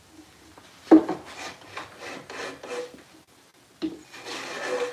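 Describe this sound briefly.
Hand plane being pushed along the edge of a wooden drawer side, each stroke a rasping swish as it takes a shaving.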